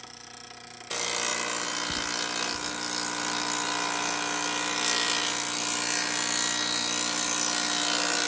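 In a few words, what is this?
wood planer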